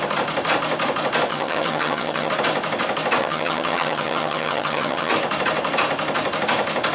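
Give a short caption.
Black domestic sewing machine stitching cloth.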